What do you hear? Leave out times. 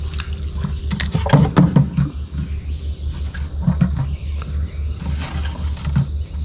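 Spinning rod and reel being handled and cast.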